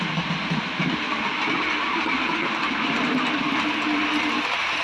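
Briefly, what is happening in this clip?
Model diesel locomotive and coaches running along the layout track.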